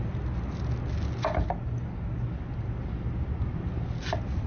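Chef's knife cutting through a peeled onion and knocking on a wooden cutting board: a few sharp knocks, the loudest about one and a half seconds in and another near the end, over a steady low hum.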